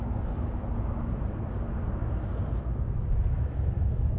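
Steady low rumble of passing road traffic, with a faint engine tone that fades out about a second in.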